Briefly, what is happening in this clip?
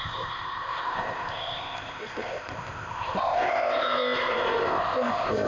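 Indoor volleyball gym ambience.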